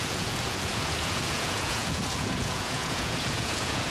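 Heavy rain pouring down steadily in a thunderstorm, an even, unbroken hiss.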